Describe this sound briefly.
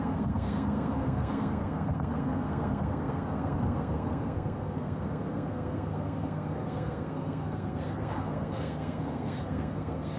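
Car cabin noise while driving: a steady low rumble and hum.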